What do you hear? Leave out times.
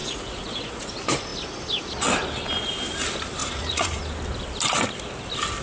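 An axe chopping wood on a stump block.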